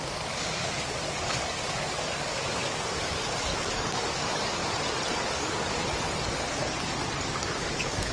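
Small forest creek running over logs and rocks, a steady wash of flowing water, with a few light clicks near the end.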